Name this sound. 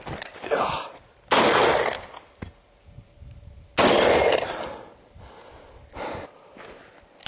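revolver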